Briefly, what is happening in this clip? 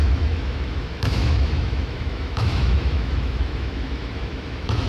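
Basketball being dribbled on a hardwood court in a large empty arena: a long string of sharp bounces at an uneven pace, with a few short pauses, over a low steady rumble of the hall.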